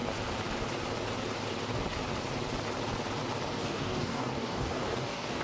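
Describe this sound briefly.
Large helicopter hovering low overhead: loud, steady rotor and turbine noise with a constant low hum underneath.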